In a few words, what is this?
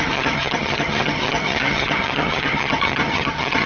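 power hammer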